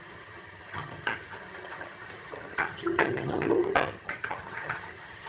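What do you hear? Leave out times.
Household cleaning noises: clinks and knocks over a steady hum.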